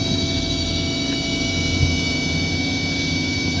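Desktop 3D printer running mid-print: a steady whine from its motors over a low hum, with a couple of soft knocks.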